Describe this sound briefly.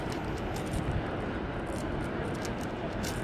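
Steady low rumble of city street ambience at night, with light irregular ticks throughout.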